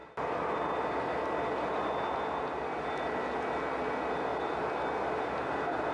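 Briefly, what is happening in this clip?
Loaded coal train passing: a steady rumble and rattle of freight cars on the rails mixed with the drone of a diesel locomotive at the rear of the train.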